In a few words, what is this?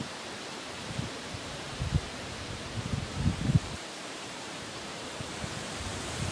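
compound bow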